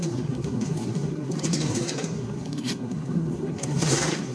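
A steady low mechanical rumble, like a running engine or motor. Brief paper rustling comes about four seconds in as a packing slip is lifted out of a cardboard box.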